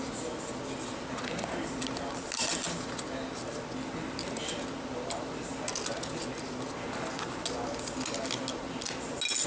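Small Phillips screwdriver clicking and scraping against tiny screws and metal parts inside an iPad Air 2 as the screws are taken out: scattered light metallic clicks, with louder clusters about two and a half seconds in and near the end.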